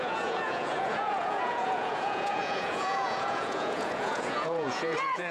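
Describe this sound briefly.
Arena crowd: many voices talking and shouting over one another.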